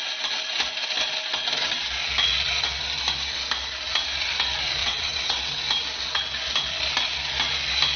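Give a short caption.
Vintage Horikawa tin-plate toy fire engine, powered by two C batteries, running. Its small electric motor whirs while the gears click rapidly and steadily as the toy drives and swings its ladder.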